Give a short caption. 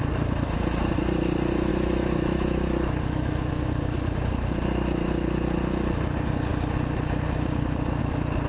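2009 Yamaha YZ450F single-cylinder four-stroke dirt-bike engine running at steady low revs while the bike rolls down a dirt track.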